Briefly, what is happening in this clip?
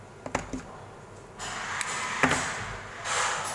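Handling of paper-quilling materials on a tabletop.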